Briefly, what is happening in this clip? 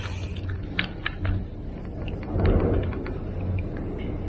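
Close handling noise from gloved hands working fishing tackle: scattered small clicks, crunchy rustles and scrapes, over a low steady hum.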